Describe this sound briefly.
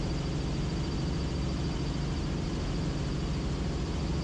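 Helicopter in flight.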